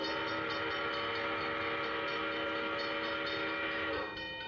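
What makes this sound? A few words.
train horn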